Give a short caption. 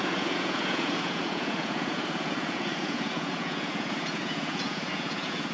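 A steady mechanical drone, like a running engine, slowly fading.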